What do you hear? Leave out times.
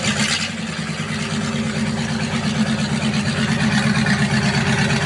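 Ford 8BA flathead V8 (239 cubic inch) running on an engine stand through triple Stromberg 97 carburettors and stainless steel exhaust headers, idling steadily.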